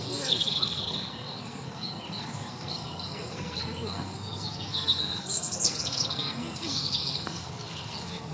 Mile End, Colchester, Essex, UK - Highwoods Country Park
People on a walk, birds, trucks.